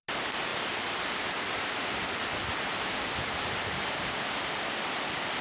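Strong storm wind of an approaching hurricane blowing steadily, a dense even rushing hiss.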